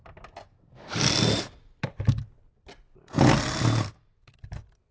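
Cordless power driver with a 10 mm socket spinning a seat-rail bolt in two short bursts about two seconds apart, with light clicks of the tool and socket between them.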